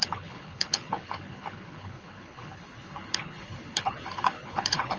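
Computer mouse clicking: a few sharp, scattered clicks, some in quick pairs.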